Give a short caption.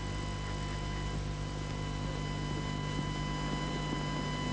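Steady electrical mains hum, with a thin steady high tone above it and a light hiss.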